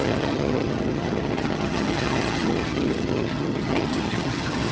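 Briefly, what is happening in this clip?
Double-stack intermodal freight train rolling past close by, wheels clattering on the rails.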